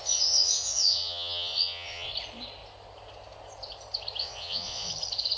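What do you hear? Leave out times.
Small songbirds chirping and singing in phrases of rapid, high-pitched trills, several overlapping.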